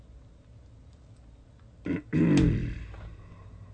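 A man's short wordless vocal sound a little past halfway, loud and falling in pitch, after a couple of seconds of faint room noise.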